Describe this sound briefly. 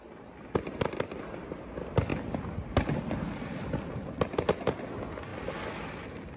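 Distant aerial fireworks bursting.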